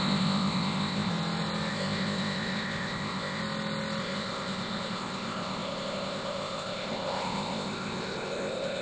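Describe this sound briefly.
Blind-stone fringe machine running, its electric motor giving a steady hum.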